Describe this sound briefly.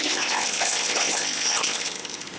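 Water splashing and sloshing as a landed salmon trout thrashes in a landing net at the water's edge.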